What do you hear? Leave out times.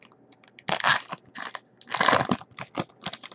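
Foil trading-card pack wrapper crinkling and crackling as it is torn open by hand.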